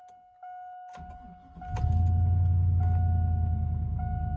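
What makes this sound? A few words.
truck engine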